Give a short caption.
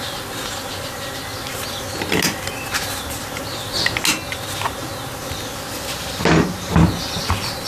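Light clicks and knocks of a centrifugal clutch's shoes, springs and hub being handled and fitted together, scattered through.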